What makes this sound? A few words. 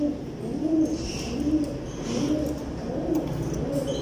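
pigeon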